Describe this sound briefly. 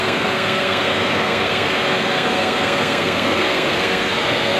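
Steady machine noise, an even whir with a few steady hum tones in it, like running refrigeration machinery with its fans and compressors going.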